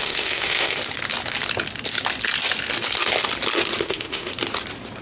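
Trading-card pack wrappers being torn open and crinkled in the hands: a dense run of crackling and ripping that thins out about four seconds in.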